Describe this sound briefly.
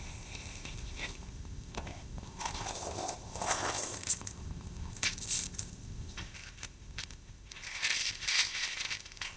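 Hands handling a soft plastic zip pouch: scattered clicks and taps, and a few longer raspy stretches of its zipper being pulled, over a faint steady low hum.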